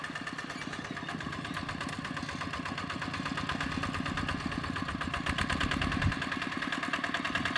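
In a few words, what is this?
tractor engine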